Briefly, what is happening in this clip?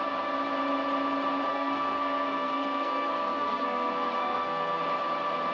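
Metal lathe running, spinning an electric-motor rotor held between the chuck and the tailstock centre: a steady machine whine made of several held tones.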